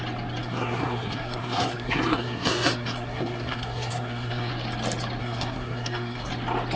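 Aquarium running with a steady low hum and water trickling, over faint scuffles and light taps of puppies playing on plywood, with a brief louder scrape about three seconds in.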